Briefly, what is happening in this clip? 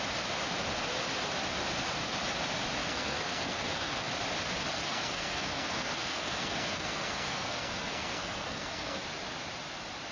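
Akaka Falls, a tall waterfall, plunging into its pool.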